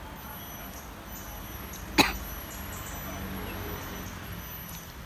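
Steady low outdoor rumble, with one sudden sharp knock a little over two seconds in.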